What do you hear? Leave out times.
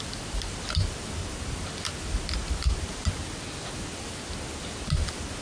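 Irregular small clicks and ticks from a metal whip-finish tool and the bobbin holder working the tying thread at a fly-tying vise while a whip finish is made.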